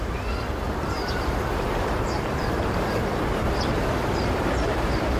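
Small birds chirping in short high notes, several a second, over a steady rushing of wind, with wind rumbling on the microphone.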